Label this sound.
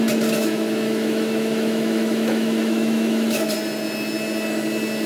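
juicer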